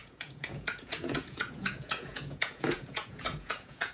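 A plastic lotion bottle being worked in the hands, making a quick, even run of clicks at about five a second.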